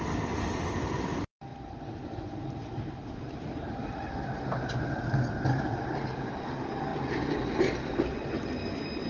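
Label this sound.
tram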